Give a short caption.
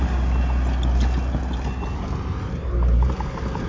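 Heavy diesel earthmoving machinery running under load, a deep engine rumble that swells and eases. A reversing alarm beeps in short runs several times.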